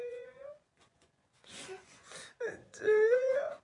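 A young man crying: a short wail, then breathy sobbing, then a longer wavering wail.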